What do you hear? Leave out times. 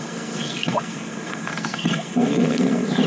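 Water sloshing against the hull of a small fiberglass motorboat as it is pulled alongside by its mooring rope, with light knocks and bumps.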